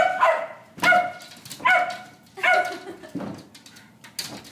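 Jack Russell terriers barking in short, sharp barks, about one a second, while jumping up at a barrier.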